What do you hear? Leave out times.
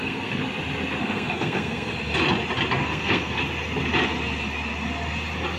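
Heavy diesel machinery running: a loaded tipper truck stuck in mud, its engine under load.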